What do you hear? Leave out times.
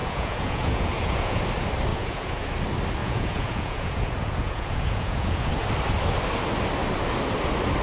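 Small waves breaking and washing over a rocky reef shore, a steady surf wash, with wind buffeting the microphone and adding a low rumble.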